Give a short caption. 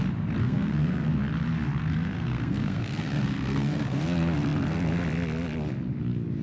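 Several racing quad bikes' engines revving hard around a dirt track, the pitch rising and falling again and again as the riders work the throttle through corners, jumps and gear changes.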